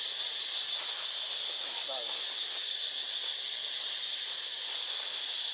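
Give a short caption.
Steady, high-pitched drone of forest insects.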